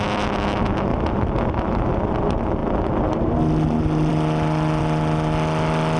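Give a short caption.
Open-cockpit HW Alta-Jaguar's Jaguar straight-six running hard under acceleration, its pitch climbing steadily through each gear.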